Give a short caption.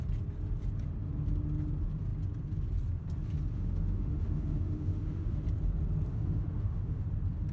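Steady low road and engine rumble inside the cabin of a 2019 Volkswagen Atlas SEL with the V6, driving along. A faint engine hum rises and falls a little as the speed changes.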